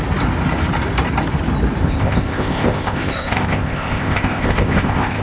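Racing pigeons cooing and shuffling about at the loft's trap, with scattered light knocks over a steady low rumble.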